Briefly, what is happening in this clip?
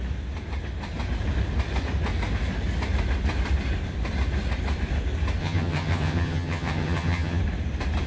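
A departing freight train rolling past, its wagons' wheels clicking over rail joints above a steady low rumble.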